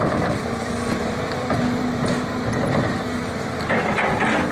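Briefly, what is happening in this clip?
Volvo EC210B crawler excavator's diesel engine running with a steady hum while it travels on its freshly fitted track chain.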